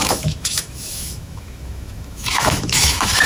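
Paper pages of a notebook being turned, two rustling flips with small papery ticks, one shortly after the start and one near the end.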